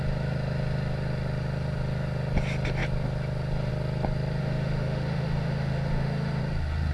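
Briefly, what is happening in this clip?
Yamaha MT-07's parallel-twin engine running while the bike is ridden along a gravel track.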